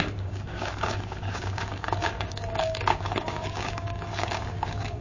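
Plastic packaging crinkling in the hands: a black plastic mailer bag and the clear plastic wrap of a wall hook being handled, with irregular rustles and crackles.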